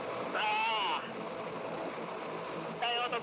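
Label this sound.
motorcycle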